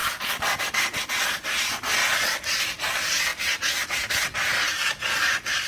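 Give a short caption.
Sandpaper rubbed by hand back and forth over the primed steel front axle housing.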